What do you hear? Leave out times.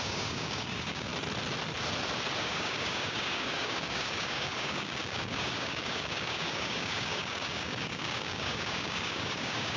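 Steady rush of wind buffeting the microphone while riding a motorcycle at speed on a highway, with engine and road noise underneath.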